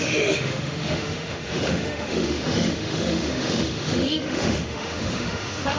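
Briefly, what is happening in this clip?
Bus driving past close by with its diesel engine running.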